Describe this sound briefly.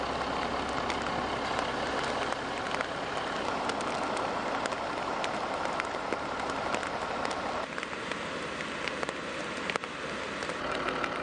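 Steady rushing noise of floodwater and rain, changing at several cuts.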